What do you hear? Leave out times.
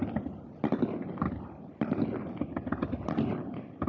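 Aerial fireworks bursting.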